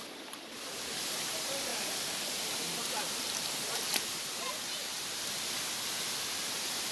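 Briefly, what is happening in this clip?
Steady rush of a waterfall and its rocky stream, running water close to the microphone.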